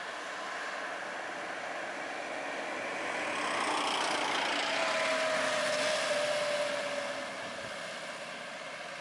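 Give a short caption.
Motor vehicles passing close by on a road, each a rush of engine and tyre noise that swells and fades.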